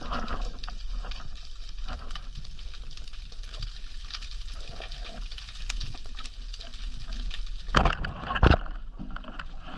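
Underwater sound picked up by a camera housing on a speargun during a dive: uneven water rush and scattered sharp clicks, with one louder rushing burst about eight seconds in.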